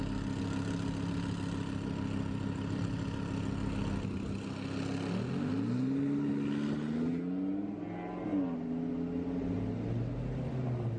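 Car engine running steadily at low revs, then revving up and falling back twice, about five and a half and about seven and a half to eight and a half seconds in. Heard from inside a following car.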